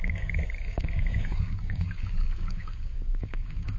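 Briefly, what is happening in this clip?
Water sloshing and splashing around a waterproof camera at a swimmer's hand as it is dipped under and lifted out, with a low muffled rumble throughout and a few loud splashes. While the camera is submerged, a steady whine is heard through the water.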